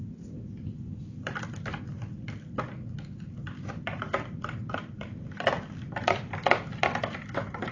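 Small plastic spoon stirring plaster of Paris and water in a plastic tray: a run of quick clicks and scrapes against the tray that starts about one and a half seconds in and gets busier near the end.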